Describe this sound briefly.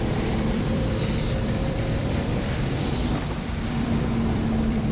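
Single-turbo BMW engine in a swapped Subaru WRX, heard loud from inside the cabin under acceleration with an open exhaust.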